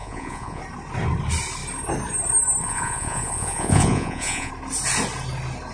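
Truck air brakes letting out short hisses of air several times, with a high-pitched brake squeal lasting about two seconds, over the low running of the truck's engine.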